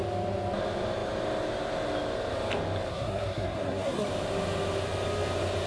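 Motor-driven groove rolling mill running with a steady hum, drawing a gold rod through its grooved steel rollers; a brief click about three seconds in.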